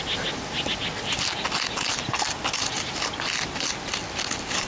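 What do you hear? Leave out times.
Hand tool digging repeatedly into stony soil.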